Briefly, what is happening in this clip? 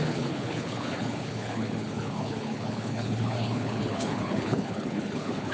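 Race car engines running steadily as the cars circle the track, a continuous low drone throughout.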